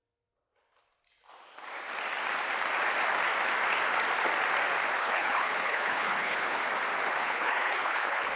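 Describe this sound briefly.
Audience applauding.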